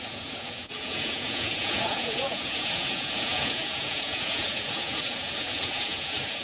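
Heavy rain pouring on a waterlogged street, a steady hiss that grows louder about half a second in, with vehicles moving through the wet road. It cuts off suddenly near the end.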